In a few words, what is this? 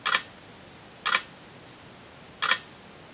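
clicks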